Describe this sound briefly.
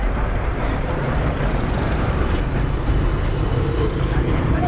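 Steady low rumble of motor-vehicle engines and traffic, with indistinct voices in the background.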